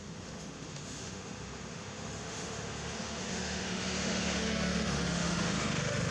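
A motor vehicle engine running, growing louder from about halfway through as it draws near.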